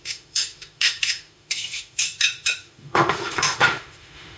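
Table knife scraping and tapping crushed garlic off a metal garlic press: a quick run of sharp metallic clicks and scrapes, then a louder, fuller clatter a little after three seconds in.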